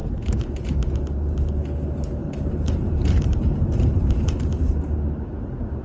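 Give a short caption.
A car's engine and road noise as a low, steady rumble, picked up by a dashboard drive recorder inside the cabin.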